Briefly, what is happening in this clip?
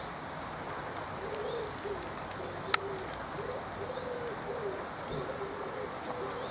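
Outdoor birdsong.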